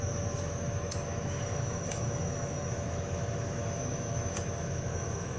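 Steady electrical hum of a running electric motor–generator rig fed through an inverter, under load, with a thin high steady whine and a few faint ticks.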